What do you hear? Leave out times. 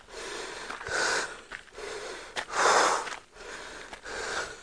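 A person panting hard, out of breath from climbing a steep hill path.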